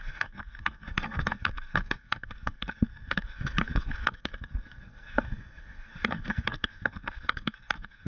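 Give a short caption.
Noise from a GoPro strapped to a dog's chest as the dog moves about: irregular knocks, rattles and rubbing of the camera in its mount, with thuds from the dog's movement.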